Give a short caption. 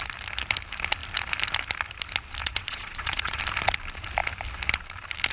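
Heavy rain hitting a camera on a moving motorcycle: a dense, steady crackle of drop impacts over a low rumble.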